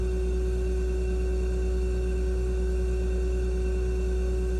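Steady low hum with a constant higher tone over it, unchanging throughout.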